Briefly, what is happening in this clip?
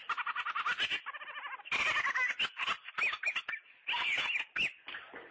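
A young man's loud, high-pitched shrieks and cackling in several bursts.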